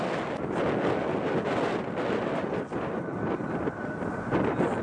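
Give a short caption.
Steady rushing noise of jet airliner engines across the airfield, mixed with wind buffeting the microphone.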